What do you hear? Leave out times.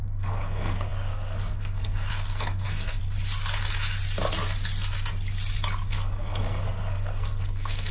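Wet, crystallized Ariel detergent paste squeezed and crumbled by hand in a tub of soapy water: many small crackles and clicks from the crystals, with dripping and splashing as crystals and soapy water fall back into the tub.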